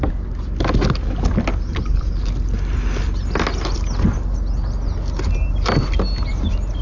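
Scattered light knocks and splashes around a plastic sit-on-top kayak on the water, about seven of them, over a steady low rumble.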